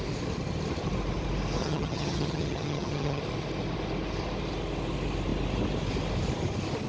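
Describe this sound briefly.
Dive boat's engine running with a low, steady hum, mixed with wind on the microphone and waves splashing.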